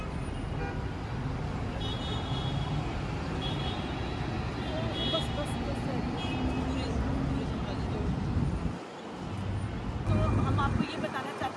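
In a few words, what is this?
traffic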